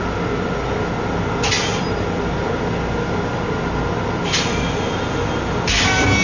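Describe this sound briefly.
Steady running noise of a Long Island Rail Road M7 electric railcar, heard from inside its restroom.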